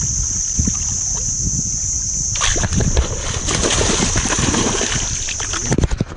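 A snakehead striking a topwater lure at the surface about two seconds in: a sudden loud splash, then repeated splashing and thrashing as the hooked fish fights at the surface. Before the strike, water laps quietly against a small boat, and a steady high hiss runs under everything.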